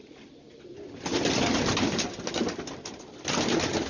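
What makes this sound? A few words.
pigeon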